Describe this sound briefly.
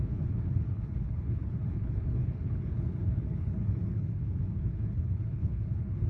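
Boeing 777-200ER cabin noise heard from a window seat on approach with the flaps extended: a loud, steady rumble of engines and airflow.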